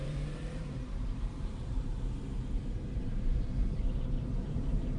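Mitsubishi i-MiEV electric car driving, heard inside the cabin. The electric motor's whine holds a steady pitch and stops about half a second in, leaving steady low road and tyre rumble.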